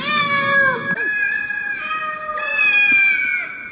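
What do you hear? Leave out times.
Domestic cat meowing repeatedly: several short, arching meows.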